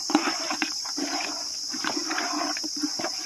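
Wet squelching and squishing of hands kneading fish pieces in a thick masala paste inside a plastic bucket, in quick irregular squishes, over a steady high buzz.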